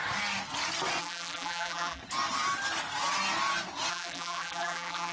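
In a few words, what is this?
goose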